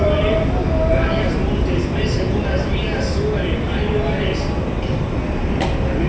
Soundscapes > Urban
Ambience Mexico City Indios verdes paradero night Take 2
Ambience in Mexico City at Indios verdes subway station 11 pm.
Ambience, Mexico, Anuncio, Metro, df, CDMX, paradero, verdes, indios, noche, night, Perifoneo, Mexico-City